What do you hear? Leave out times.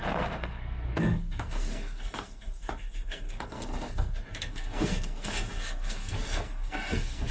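Hands-on work noises: a run of knocks, clunks and rubbing.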